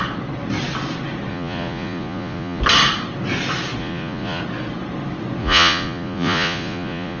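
Loaded barbell clanking down onto the power rack's pins at the bottom of each rack-pull rep, three times about three seconds apart. Each clank is followed about half a second later by a short breathy hiss.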